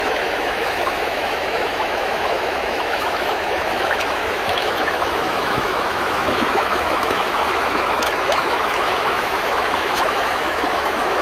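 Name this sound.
river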